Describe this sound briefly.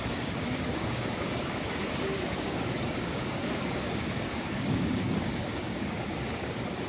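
Heavy rain pouring steadily in gusting wind.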